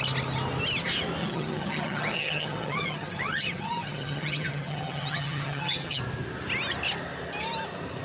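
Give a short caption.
A troop of long-tailed macaques calling: many short, sharp high squeaks and chirps scattered throughout.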